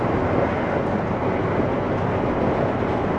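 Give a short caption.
Amtrak passenger train running at speed, heard from the back of the train: a steady, loud rumble of wheels on the rails.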